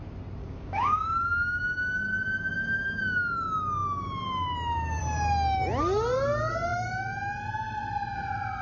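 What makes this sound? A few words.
fire engine siren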